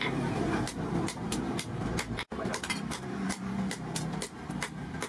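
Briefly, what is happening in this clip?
Hand hammer striking red-hot steel cut from a motorcycle brake rotor disc on a steel anvil.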